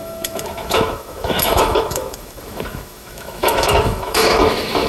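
Steel coil tension springs on an ATV snow plow blade being stretched and hooked into place with a hand tool: scattered metal clinks and scrapes, the loudest a sharp clack about four and a half seconds in.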